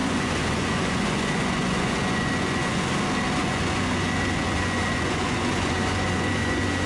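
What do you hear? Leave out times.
Subway snow-thrower work train passing slowly, its diesel engines and rotating snow blower running steadily, with a thin high whine over a constant heavy hum and the rush of thrown snow.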